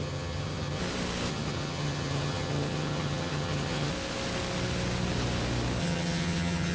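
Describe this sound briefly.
Steady hiss with a low hum from an old television broadcast recording, with no programme sound.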